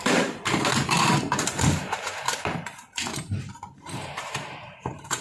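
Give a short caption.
Hands handling the sheet-metal casing of a car stereo receiver.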